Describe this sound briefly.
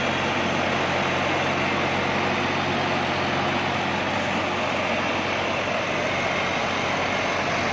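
John Deere 5075E tractor's three-cylinder diesel engine running steadily under load as it drives a PTO rotary tiller through soil and chopped banana plants.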